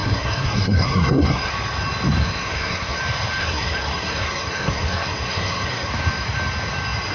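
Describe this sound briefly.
Rumble of a freight train out of sight.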